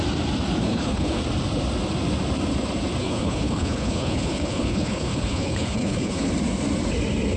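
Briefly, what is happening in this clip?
Loud, steady rush of water gushing from an outlet and churning white in an irrigation channel.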